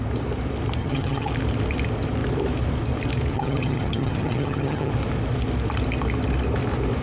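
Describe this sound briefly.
Black & Decker DCM6 single-cup coffee maker brewing: water streams and drips from the brew basket into a ceramic mug, splashing, over a steady low rumble, with many small drips and ticks throughout.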